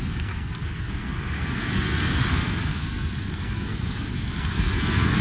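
Wind buffeting the microphone in a steady low rumble, with waves washing up on the beach swelling about two seconds in and again near the end.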